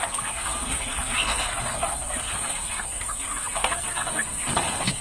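A flock of chickens clucking and peeping, many short overlapping calls.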